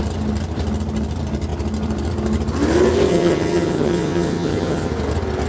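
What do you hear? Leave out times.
A 1967 Dodge Coronet drag car's engine idling with a steady rumble.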